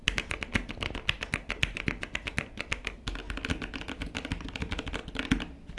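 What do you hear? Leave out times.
Gateron Brown tactile switches and dye-sub keycaps on a Paradox Gaming Ghost ZX68 mechanical keyboard being typed on quickly: a dense run of key clacks with a few brief pauses, picked up with the microphone close to the keys.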